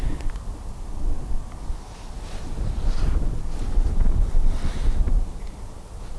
I waited for quite a long time for the 3.30 from Romney to pull into view; I wanted to record its lonesome whistle ringing out against the bleak and treeless sky. But the train never came. Instead I found myself leaning on the station fence and listening to the dull drone of the power station, the shifting wind, the emptiness and the quiet. The occasional seagull chips in but the main sounds here are of the wind whipping about. Dungeness reminds me of the Wild West somehow. And standing at the station listening intently to the quiet sounds, I felt like I was in that amazing movie - Once upon a Time in the West. Mark and I kept singing the harmonica refrain from that film to each other as we traipsed back, no train to be found.